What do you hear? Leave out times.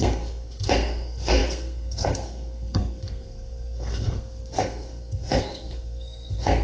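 Kitchen knife chopping Japanese pumpkin into cubes on a plastic cutting board.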